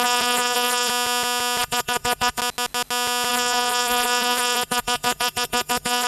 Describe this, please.
Sound effects > Objects / House appliances
Christmas Tree LED Electromagnetic Field Recording #005
Electromagnetic field recording of a Christmas Tree LED (Light Emitting Diode). The pickup coil is placed on top of the LED and it's capturing part of the sequence where LEDs are turned on and off sequentially. At minute #0:22 the LEDs are again changing the intensity gradually. Electromagnetic Field Capture: Electrovision Telephone Pickup Coil AR71814 Audio Recorder: Zoom H1essential